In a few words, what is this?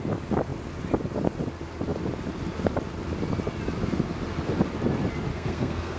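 wind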